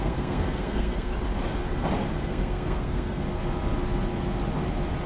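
Interior running noise of a JNR-type resistor-controlled electric multiple unit at speed, which the uploader takes for a 413 series. A heavy, steady rumble of wheels on rail, with a steady hum held over it.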